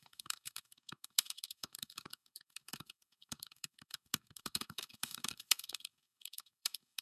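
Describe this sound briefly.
Typing on a computer keyboard: quick runs of key clicks with short pauses between bursts, as sentences are typed into a document.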